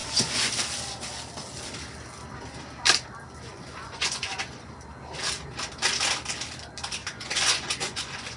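Rustling and scattered light clicks from craft supplies and packaging being handled, with one sharper click about three seconds in.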